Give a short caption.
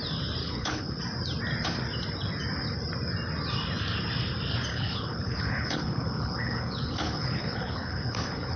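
Steady outdoor background noise with a constant high-pitched whine and scattered sharp clicks, with faint bird chirps.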